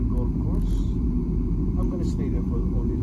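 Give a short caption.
Steady low road and engine rumble of a car being driven, heard from inside the cabin.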